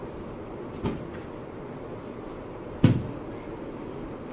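An inflated balloon being batted by hand: a light tap about half a second in and a loud thump about two and a half seconds in.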